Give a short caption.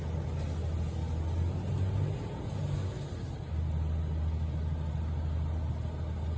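Diesel engine of a Kartar Crop Cruiser combine harvester running as the machine drives slowly past, its engine note shifting a few times.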